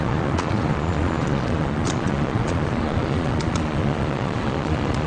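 Steady outdoor background noise, a low rumble of passing traffic and air, with a few faint clicks.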